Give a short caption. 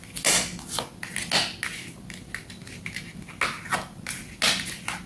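Tarot cards being drawn from the deck and laid one at a time onto a burlap-covered table.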